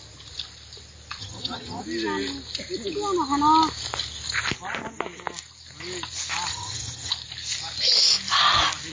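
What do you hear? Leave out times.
Scattered, fairly faint voices of people working in a flooded rice paddy, talking on and off across the field.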